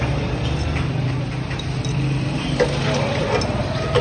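A few sharp metallic clicks and taps of a spanner working the hose fitting on an air-compressor pump head, over a steady low machine hum that fades near the end.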